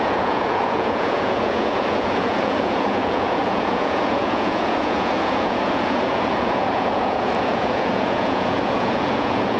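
RS-25 hydrogen-oxygen rocket engine firing at steady thrust: a continuous, even rush of noise that does not change in level.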